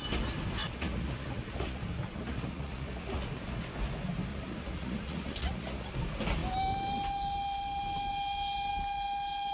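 A 116-year-old steam locomotive's whistle blows one long, steady note: it starts about six seconds in with a slight rise in pitch and cuts off about four seconds later. Throughout, the vintage carriage rumbles and clatters along the rails.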